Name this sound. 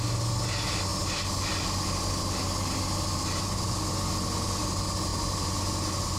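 airbrush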